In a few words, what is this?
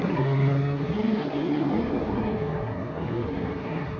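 vehicle engine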